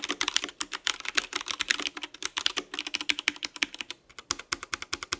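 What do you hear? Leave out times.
Continuous fast typing on a BlitzWolf BW-KB1 mechanical keyboard with Gateron Brown switches.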